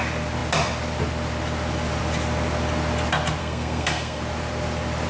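About five sharp metallic clicks of a hand tool on the velomobile's bottom bracket clamp bolts as they are tightened a quarter turn at a time, three close together near the start and two more about three and a half seconds in, over a steady low hum.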